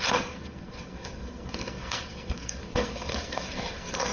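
Phone case packaging being handled and opened: scattered light clicks and paper-and-plastic rustles, the sharpest just under half a second in.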